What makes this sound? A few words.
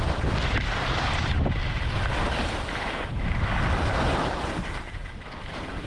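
skis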